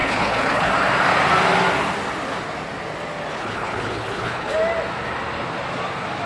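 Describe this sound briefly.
City street traffic: an engine hums steadily.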